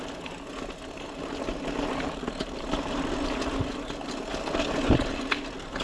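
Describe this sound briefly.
Mountain bike rolling along trail and wooden boardwalk: a steady hum and rattle from the tyres and bike that swells and fades with speed.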